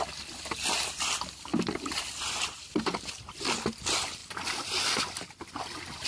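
Plastic bucket scooping and pouring out muddy water while bailing a shallow ditch: repeated, irregular sloshes and splashes.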